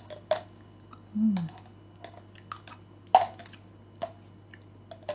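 A metal spoon clicking and scraping against the inside of a plastic yogurt bottle as yogurt is scooped out: a string of sharp irregular taps, the loudest about three seconds in. A brief low hum of voice comes about a second in.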